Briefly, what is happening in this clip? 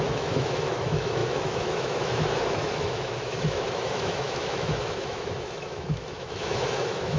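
Heavy rain beating on a car's roof and windshield, heard inside the cabin as a steady rushing noise, with the splash of the tyres on the flooded road.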